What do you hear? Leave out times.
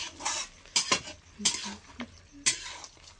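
A metal spatula scraping and clanking against a kadhai as chicken is stirred while it fries, with a light sizzle beneath. There are about seven strokes at an irregular pace.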